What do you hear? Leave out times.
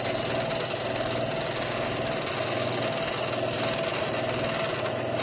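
Bandsaw starting up and running with a steady motor hum while its blade cuts through thin birch plywood; the high hiss of the cut comes and goes as the wood is fed through, easing off briefly a few times.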